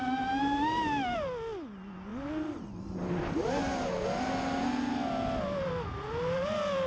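FPV freestyle quadcopter's brushless motors whining as heard from its onboard camera, the pitch rising and falling with the throttle. The whine drops low about one and a half seconds in, as the throttle is cut for a dive, then climbs back up and dips briefly once more near the end.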